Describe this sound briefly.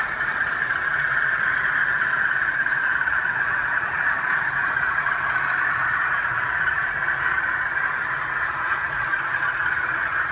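Model trains running on a model railway layout.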